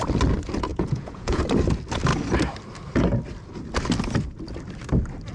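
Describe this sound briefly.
Irregular bumps, knocks and rustles on a plastic fishing kayak as the fishing line and a freshly landed fish are handled, coming in short uneven bursts.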